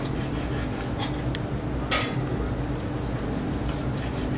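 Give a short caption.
A slicing knife cutting through a grilled rib of beef, its blade knocking sharply on the cutting board as each slice finishes.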